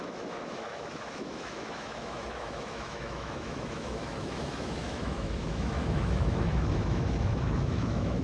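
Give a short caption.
Rushing wind and rough sea, a steady dense noise.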